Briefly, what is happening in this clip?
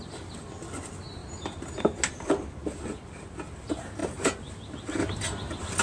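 Scattered light knocks and clicks of a lawn mower engine's shroud and recoil starter housing being set and seated by hand on the engine, with faint birds chirping in the background.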